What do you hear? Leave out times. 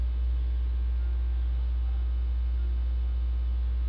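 A steady, unbroken low electrical hum, with a faint hiss above it.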